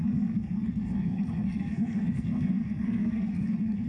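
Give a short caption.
Wet stick welding heard underwater: a steady, dense low rumble of bubbling with crackle from the arc.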